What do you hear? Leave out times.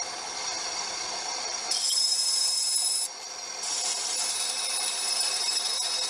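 Restored homemade bandsaw: a few clicks.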